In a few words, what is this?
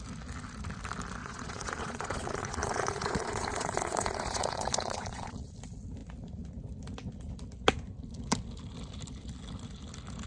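pouring liquid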